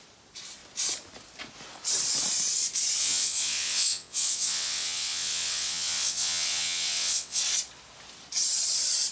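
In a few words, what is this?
spray can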